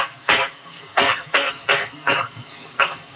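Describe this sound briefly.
Chalk writing on a blackboard.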